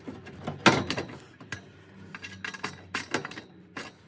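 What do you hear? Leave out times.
Screwdriver turning the screw of a metal hose clamp on a caravan heater's flexible aluminium exhaust duct: scattered small metal clicks and scrapes with a few louder knocks.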